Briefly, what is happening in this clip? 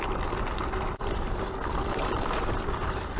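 Bicycle tyres crunching and rattling over a gravel and dirt road, with a steady low rumble and many sharp crackles and knocks.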